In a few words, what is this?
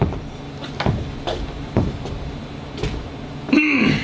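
footsteps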